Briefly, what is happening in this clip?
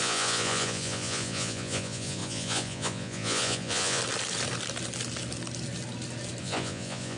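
Plastic candy packaging crinkling and rustling as it is handled and worked into a crowded basket.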